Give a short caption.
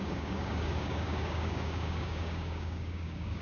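Komatsu bulldozer's diesel engine running steadily under load, a low drone with rough grinding and clatter from the crawler tracks and pushed stone.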